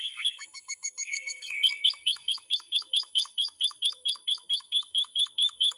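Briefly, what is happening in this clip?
White-headed munia chirping.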